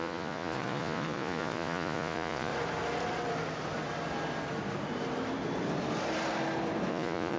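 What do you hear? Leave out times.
Claas Jaguar 970 forage harvester running under load while chopping maize.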